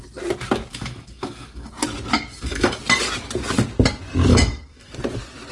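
Knocks and clinks of a pan, its lid and a spatula being handled and set in place, with a louder knock about four and a half seconds in.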